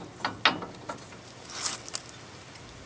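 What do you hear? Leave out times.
Scattered sharp metal clicks and clanks from the steel tow dolly's tray lock being set and rattled.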